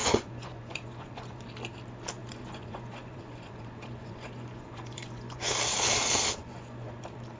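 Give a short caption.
Spicy instant ramyun being eaten.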